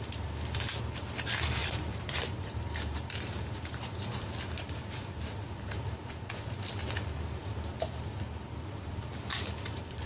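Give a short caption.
Foil wrapper of a Kinder Surprise chocolate egg crinkling and tearing as it is peeled off and handled, in short spells of crackling with small clicks in between.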